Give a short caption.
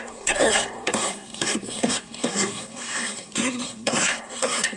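A metal ladle stirring chicken curry in a large aluminium cooking pot: repeated scraping against the pot, with many sharp clanks of metal on metal, a few of them ringing briefly.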